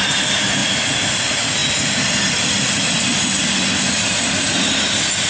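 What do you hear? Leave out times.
Intermodal freight train's container cars rolling past: a steady rumble and rush of steel wheels on the rails that holds an even level throughout.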